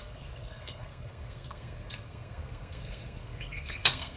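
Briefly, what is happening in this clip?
Steel ladle clinking against a steel plate while mung dal is served over rice: a few sharp clinks.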